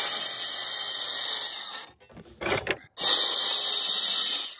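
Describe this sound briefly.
Power tool fitted with an ordinary wood bit cutting polycarbonate greenhouse panel, motor whining under a loud cutting noise.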